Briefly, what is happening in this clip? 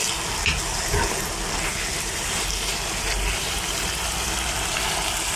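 Diced chicken breast with onion and pepper sizzling steadily in a hot frying pan, stirred now and then with a spoon, cooking until the chicken is done.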